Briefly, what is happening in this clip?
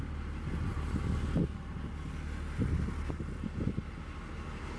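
Diesel engine of a yellow railway catenary work vehicle running.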